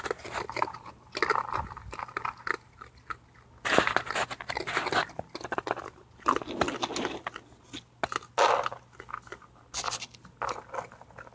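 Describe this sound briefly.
Raccoons, a mother and her young, crunching and chewing dry kibble right at the microphone.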